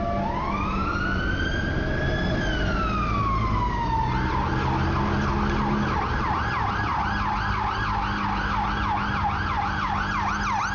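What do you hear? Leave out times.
Metropolitan Police Vauxhall Vivaro van's siren on an emergency run. It gives one slow wail rising and falling.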